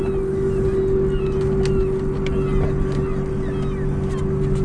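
Electric bow-mount trolling motor on a fishing boat running with a steady, even hum, under a low rumble of wind on the microphone.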